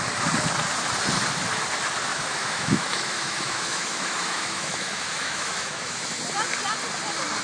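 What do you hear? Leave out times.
Steady hiss of skiing over snow, with faint voices of other people on the slope.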